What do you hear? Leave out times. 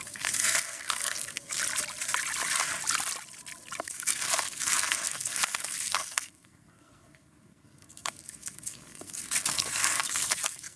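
A gritty sand-and-cement chunk crunching and crumbling in the hands, its grit and crumbs trickling and splashing into a bucket of water. The crumbling comes in bursts with short pauses between them.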